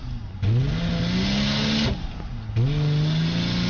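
Toyota Chaser's 1JZ-GTE twin-turbo straight-six accelerating through the gears, heard from inside the cabin: the engine note climbs steadily, drops away at a shift about two seconds in, then climbs again. The ECU is reporting code 34, a turbo boost problem.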